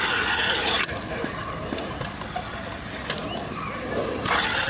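Kick scooter wheels rolling fast over concrete close by, a rough rolling hiss for about the first second and again near the end, with a few sharp clacks of the scooter striking the ground in between.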